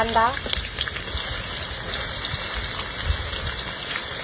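Hot oil sizzling steadily in a large black wok (kadhai) with cumin seeds and curry leaves frying, as chopped onions are tipped in.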